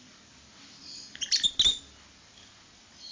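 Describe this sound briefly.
Lutino peach-faced lovebird giving short, high chirps and squeaks while feeding.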